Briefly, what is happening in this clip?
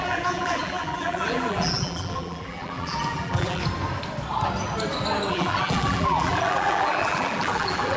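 Volleyball being hit back and forth in a large, echoing sports hall: sharp thuds of the ball being struck.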